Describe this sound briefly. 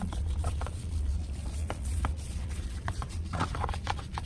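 A brush scrubbing a tortoise's wet shell: irregular scratchy scrapes and clicks, over a low steady rumble.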